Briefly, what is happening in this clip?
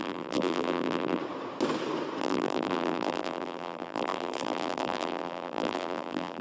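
Fireworks display.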